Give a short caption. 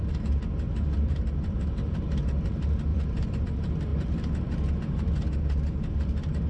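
Steady low rumble of a freight locomotive running, heard from inside its cab.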